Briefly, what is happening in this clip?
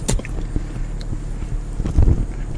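Low, steady rumble of a car heard from inside the cabin.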